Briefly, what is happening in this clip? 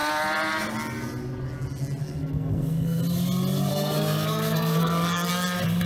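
Sportbikes accelerating hard past one after another, engines revving with a rising pitch.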